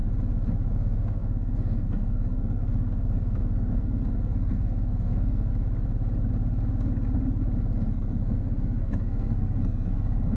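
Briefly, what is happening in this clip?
Quad (ATV) engine running steadily at an even, low pitch while plowing snow.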